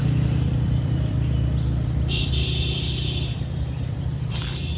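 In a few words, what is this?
engine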